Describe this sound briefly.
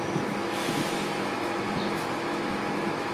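Class 91 electric locomotive standing at the platform, its onboard equipment and cooling fans humming steadily with several held tones.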